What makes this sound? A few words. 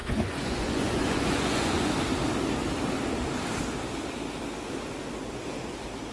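sea waves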